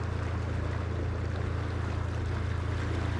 afternoon sea, Novigrad, Croatia - eavesdropping: under straw hat
as lazy cat would do - under a straw hat, listening to the sea voices
11 September 2012